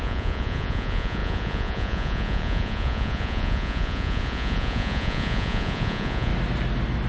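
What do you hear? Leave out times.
Heavy-truck diesel engine idling steadily, a low even rumble.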